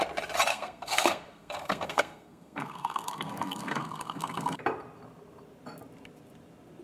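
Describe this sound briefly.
Kitchen clatter: a wooden cabinet door and a ceramic mug handled on a granite counter, with a coffee maker filling the mug in short bursts.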